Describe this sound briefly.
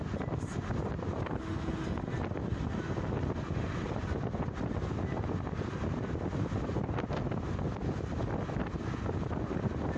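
Steady wind rush and road noise from a moving car, with wind buffeting the microphone.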